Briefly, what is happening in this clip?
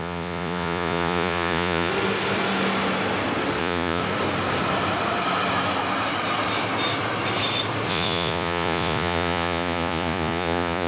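Yellow diesel track-maintenance train (Bauzug) headed by a track machine, approaching and passing.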